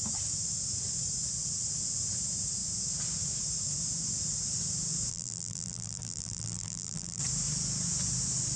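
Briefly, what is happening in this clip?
A steady, high-pitched chorus of insects, with a low rumble underneath.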